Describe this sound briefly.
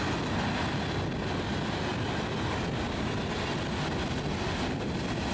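A mixed freight train's cars rolling past steadily.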